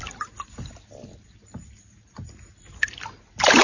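Small water sloshes and trickles as a smallmouth bass is held in the water beside the boat to revive it, then a short, loud splash near the end as the fish kicks free and swims off.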